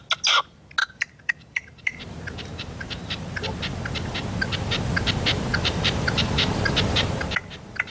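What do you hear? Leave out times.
Caged decoy male red-legged partridge calling.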